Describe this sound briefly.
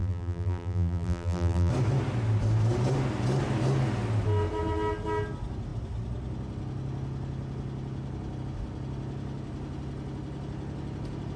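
1946 Dodge Power Wagon's flathead six-cylinder engine, freshly tuned up with new points, condenser, cap, rotor and plugs.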